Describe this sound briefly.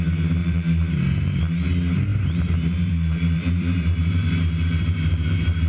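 Multirotor drone's electric motors and propellers buzzing steadily and loudly, heard up close from its onboard camera.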